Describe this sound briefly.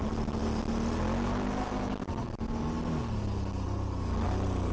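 Can-Am Renegade 800R XXC ATV's V-twin engine running loud under way, its pitch rising and falling several times as the throttle comes on and off over the trail.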